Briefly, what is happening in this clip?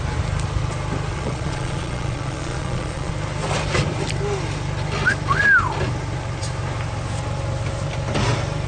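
Mitsubishi L300 4x4 van's 2.4-litre 16-valve petrol engine running steadily at low revs as the van crawls over rock ledges, with scattered knocks.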